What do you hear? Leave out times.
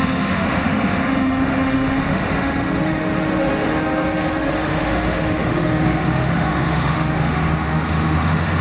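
CLAAS Jaguar 980 forage harvester running steadily while chopping corn.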